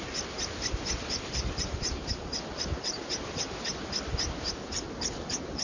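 Red-whiskered bulbul nestlings begging at the nest: a run of high, evenly spaced cheeps, about four to five a second, over a steady background hiss.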